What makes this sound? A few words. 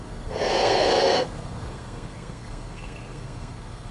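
bear huff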